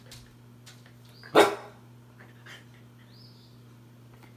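Three-month-old Australian shepherd puppy giving one sharp bark at its own reflection about one and a half seconds in, with a few faint ticks around it, over a steady low hum.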